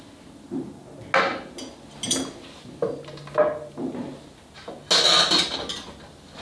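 Plates and cutlery clinking and clattering as a dinner table is set by hand: several separate clinks, with the loudest, longest clatter a little past the middle.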